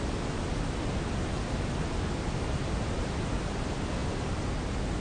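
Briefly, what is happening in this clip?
Brown noise: a steady, even rushing hiss, heavier in the low end than white noise.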